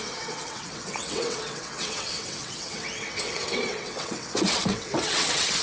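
Tissue paper and plastic wrap rustling in a cardboard shoebox as a sneaker is handled and lifted out, loudest from about four and a half seconds in, with a couple of sharp knocks against the box.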